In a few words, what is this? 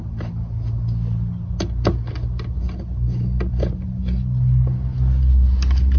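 screwdriver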